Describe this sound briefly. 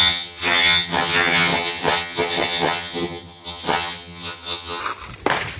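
A string of gunshots.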